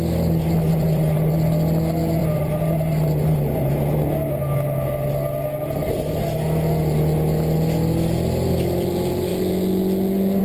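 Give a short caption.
Peugeot 207 race car's engine heard from inside the cockpit under racing load.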